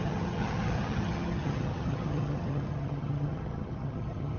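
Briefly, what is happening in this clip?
Diesel engines of light cargo trucks, among them Isuzu Elfs, running as the trucks drive past on the road, over tyre and road noise.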